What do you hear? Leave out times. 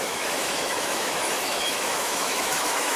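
Freight train of refrigerated boxcars rolling steadily past on the adjacent track, its steel wheels running on the rails.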